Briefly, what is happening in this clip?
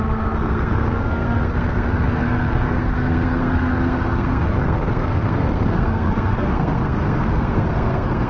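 Yamaha FZ-09's three-cylinder engine running hard at highway speed, under heavy wind rush.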